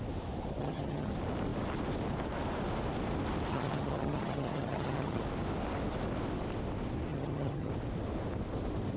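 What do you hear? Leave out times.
Wind blowing across the microphone, a steady loud rush with most of its weight low down.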